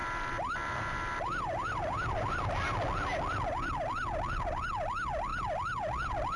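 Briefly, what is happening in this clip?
Police car siren sounding over engine and road rumble.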